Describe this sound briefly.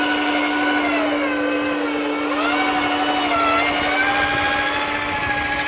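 Electric motor and gear whine of an RC rock crawler with a three-speed transmission, rising and falling in pitch as the throttle is worked while it climbs rocks, over a steady hum.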